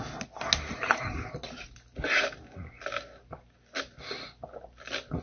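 A person chewing food close to the microphone, with soft scattered mouth clicks, then sipping a drink from a paper fast-food cup.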